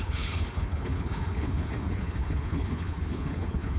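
CSX freight train passing close by, its diesel locomotives and then autorack cars rolling past with a steady low rumble of engines and wheels on the rails. A short hiss comes just under half a second in.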